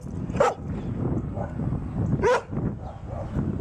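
A dog giving three short, sharp barks: two close together at the start and one more about two and a half seconds in.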